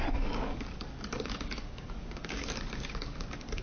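Laptop keyboard being typed on with fingernails, close to the microphone: quick, irregular key clicks.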